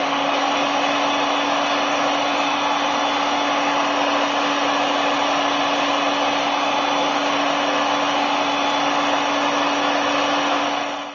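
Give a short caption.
Heat gun blowing steadily with a low hum under it, heating the back glass to soften its adhesive.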